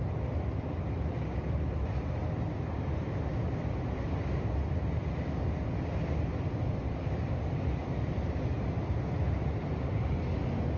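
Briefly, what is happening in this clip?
Coach cruising on a motorway, heard from inside the cabin: a steady low rumble of engine and tyre noise that does not change.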